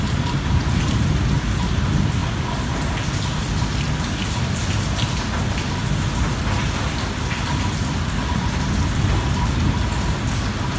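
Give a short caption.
Rain falling on a car's roof and windshield, heard from inside the car: a steady wash with a low rumble and scattered ticks of individual drops.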